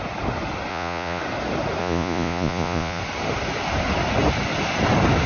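Sea waves breaking and washing up a sandy beach, a steady rushing surf that swells louder near the end, with wind buffeting the microphone.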